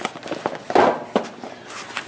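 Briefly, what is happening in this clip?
Handling noise at a shop hydraulic press: a string of knocks, clinks and scrapes as the bottle jack is let down and the dense rubber molding pads are shifted to slide out the pressed leather holster.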